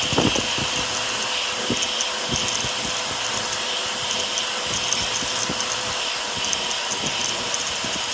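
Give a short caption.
Ender 5 Pro 3D printer rebuilt as a ZeroG Mercury 1.1, printing fast: a steady hiss of CPAP part-cooling air over the whine and buzz of its stepper motors, with small irregular ticks as the toolhead changes direction.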